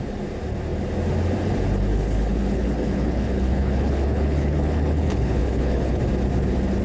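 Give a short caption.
Car driving along city streets, a steady low engine and road rumble.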